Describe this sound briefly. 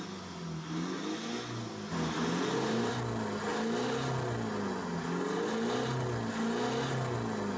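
2014 Mitsubishi Montero Sport GLX engine revved over and over through an aftermarket full exhaust system with dual tips.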